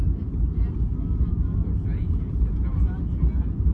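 Airbus A320 cabin noise as the airliner rolls along the runway: a steady low rumble of the engines and wheels heard from inside the cabin.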